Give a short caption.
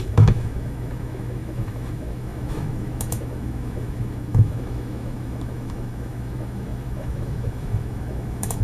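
Typing on a computer keyboard.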